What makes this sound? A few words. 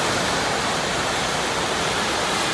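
surf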